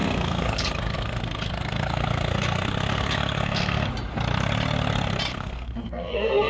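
A mini tractor's engine running steadily. Near the end it gives way to a long mooing call whose pitch rises and then falls.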